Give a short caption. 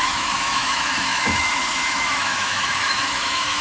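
Handheld hair dryer running steadily, a constant rush of blown air with a faint high whine, used to push poured paint around on a canvas.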